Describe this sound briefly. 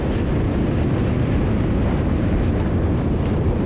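Passenger express train running across a steel truss rail bridge, heard from the open door of a moving coach: a loud, steady rumble of wheels on the rails with faint irregular clacks.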